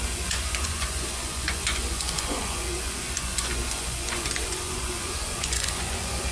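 Scattered sharp metallic clicks and taps of a hand wrench and timing-chain parts being fitted on an engine's front, over a steady low hum.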